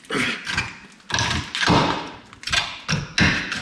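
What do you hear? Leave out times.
Hand tools knocking on a truck part in a wrench job: a string of irregular thunks and knocks.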